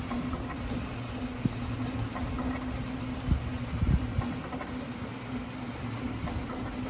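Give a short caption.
SAGA A3 Pro decal die-cutting plotter running: a steady motor hum with the whir and scattered clicks of the blade carriage moving over the sticker sheet.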